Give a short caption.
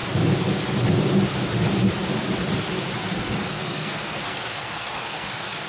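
Heavy rain falling steadily on pavement and parked cars.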